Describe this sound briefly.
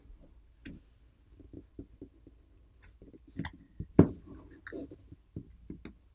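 Plastic opening pick prying and sliding along the edge of a smartphone's glass back plate to free it from its softened adhesive: scattered small clicks and scrapes, with a few sharper clicks.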